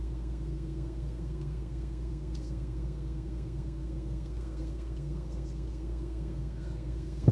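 A steady low hum with a faint rumble under it, unchanging throughout, and a brief tick at the very end.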